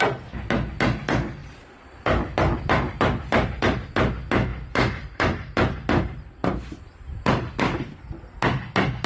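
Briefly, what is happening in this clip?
Hammer driving nails into wooden wall boards and trim strips.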